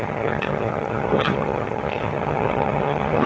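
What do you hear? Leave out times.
Scania 140's V8 diesel truck engine running steadily.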